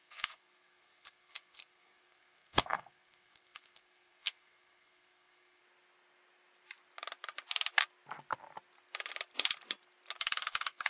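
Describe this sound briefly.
Hand-tool and metal-part noise from dismantling a rusty small engine's pump housing: scattered clicks and knocks.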